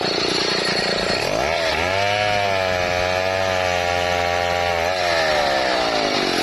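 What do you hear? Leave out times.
Chainsaw running at high revs as it cuts through felled sengon trunks and branches. The engine pitch sinks and climbs again several times as the cuts go on.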